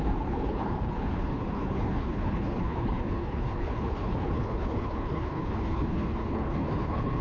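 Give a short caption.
Racing kart engine running hard on track.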